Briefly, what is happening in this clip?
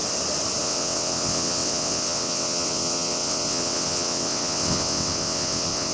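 Wind rushing and buffeting over the microphone of a camera riding on a moving bicycle, with a steady high-pitched hiss throughout.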